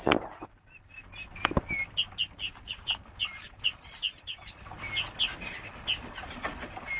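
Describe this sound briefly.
Aviary birds calling: a few sharp clicks early on.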